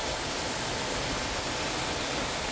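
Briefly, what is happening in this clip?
Motorboat running at speed: a steady engine drone under the loud rushing hiss of the wake and spray beside the hull.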